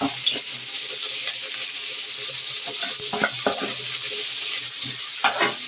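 Chopped onions sizzling steadily in hot oil in a metal kadai, with a few short scrapes and knocks of a spoon stirring against the pan.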